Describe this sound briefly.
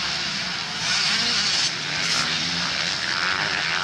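MX2-class motocross bikes racing on a dirt track: several engines running at high revs.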